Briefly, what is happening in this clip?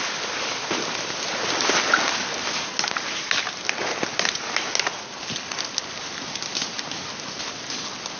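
Footsteps pushing through ferns and brush undergrowth, foliage swishing.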